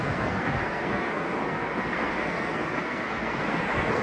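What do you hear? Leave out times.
Sea water lapping and sloshing around a kayak, with some wind on the microphone: a steady, muffled rush of water.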